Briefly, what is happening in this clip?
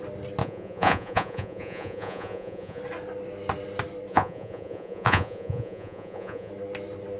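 Scattered sharp knocks of a cleaver and pieces of rabbit meat hitting a plastic chopping board while a rabbit carcass is jointed.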